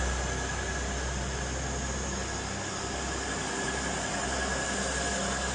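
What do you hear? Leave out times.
Diesel multiple unit pulling away from a station platform, its underfloor diesel engines working under power.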